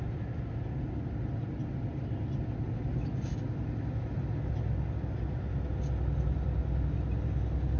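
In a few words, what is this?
truck engine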